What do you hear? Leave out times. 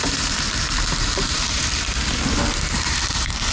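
Fried rice sizzling in a wok.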